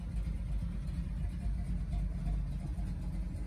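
Ford 400 cubic-inch V8 with a mild cam idling steadily through dual Flowmaster exhausts.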